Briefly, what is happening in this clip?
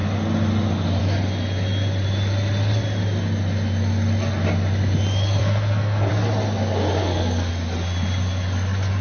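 Soviet ZIL truck's engine running under load as it tows a loaded flatbed trailer up a snow-covered rise, a steady low drone.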